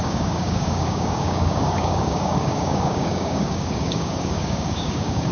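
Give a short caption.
Steady low rumble of wind on the camera microphone outdoors, with a few faint, short high chirps.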